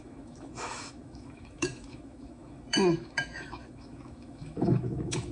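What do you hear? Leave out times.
A metal fork clinking against a glass bowl while someone eats ramen noodles, with quiet chewing between the sharp, scattered clinks.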